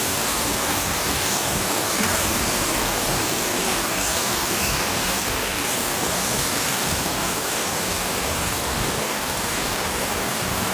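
Steady, even rush of running water from a garden water feature, unbroken throughout.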